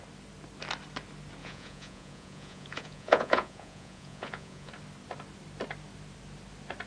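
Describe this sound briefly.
Scattered small clicks, knocks and paper rustles from handling papers and a card on an office desk.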